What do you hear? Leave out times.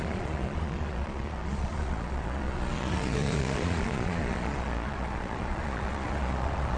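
Road traffic running steadily under a low rumble.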